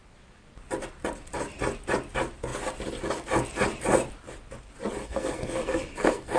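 Wooden stick stirring and scraping two-part filler and its red hardener together on masking tape laid on a hard surface: a run of quick rubbing strokes, about three a second, starting about half a second in.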